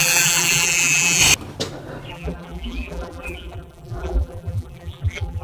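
Pressure washer running and spraying: a loud steady hiss of water over a low hum, which cuts off abruptly about a second in. After it, quiet outdoor ambience with a few faint bird chirps.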